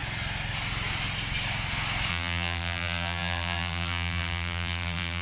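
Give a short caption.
High-pressure spray hissing steadily from a hose wand as weeds are sprayed, with the low, steady hum of the Robin engine driving the sprayer pump underneath.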